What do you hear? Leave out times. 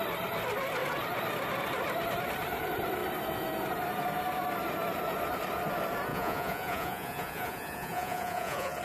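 The motor of a small rail vehicle running steadily as it pushes a homemade plow through wet snow.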